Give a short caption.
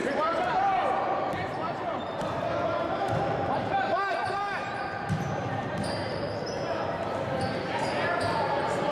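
Live basketball game sound in an echoing gym: many voices from players and spectators calling and shouting over one another, with a basketball dribbling on the hardwood floor.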